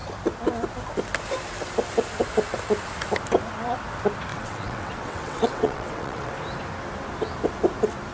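Brahma chickens clucking: short, low clucks in quick runs of several a second, with pauses between the runs.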